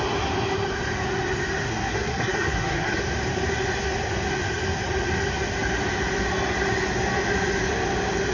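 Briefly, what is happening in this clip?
A long rake of coal hopper wagons rolling past: a steady rumble and rattle of steel wheels on rail.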